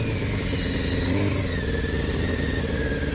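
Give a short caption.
Motorcycle engine revving up and dropping back again and again as the throttle is opened to lift the front wheel for wheelies.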